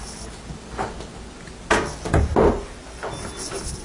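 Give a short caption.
Handling noise and soft footsteps from a phone being carried through a small room.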